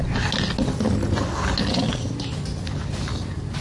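Handling noise on a tabletop: a few sharp clicks scattered over low rustling as a toy car's card packaging and the phone are moved about.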